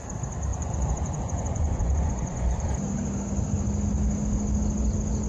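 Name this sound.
insects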